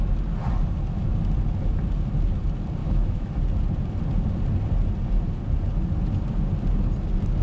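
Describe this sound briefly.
Steady low rumble of a car driving on a wet road, heard from inside the cabin: engine and tyre noise, with a few faint ticks scattered through it.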